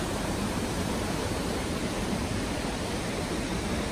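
Tamanawas Falls, a tall waterfall plunging onto rocks, heard close to its base: a steady, even rush of falling water and spray.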